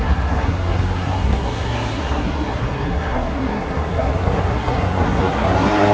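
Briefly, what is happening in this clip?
Road traffic.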